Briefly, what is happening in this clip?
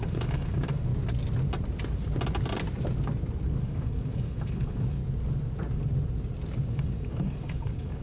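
Car cabin noise on a rough gravel and cinder track: a steady low rumble of engine and tyres.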